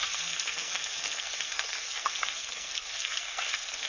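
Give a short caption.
Tilapia pieces frying in hot oil in a wok: a steady sizzle with fine crackling pops.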